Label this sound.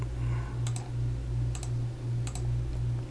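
button clicks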